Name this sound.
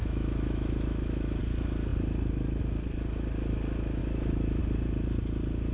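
ATV engine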